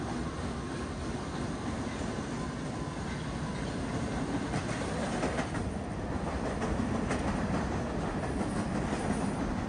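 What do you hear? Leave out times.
R68A subway train pulling into a station: a loud rumble of wheels on rail that fades as it slows.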